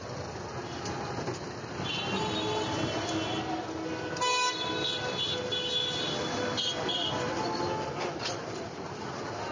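Busy street traffic noise with vehicle horns tooting several times, around two and a half, four and a half and seven seconds in.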